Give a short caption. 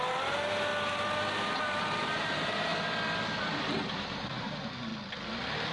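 John Deere 2038R compact tractor's three-cylinder diesel running under load as it pushes dirt with its front loader. A whine rises and falls in pitch over the engine as the tractor drives back and forth.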